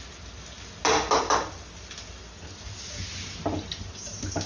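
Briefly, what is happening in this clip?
Kitchen utensils knocking against a cooking pot.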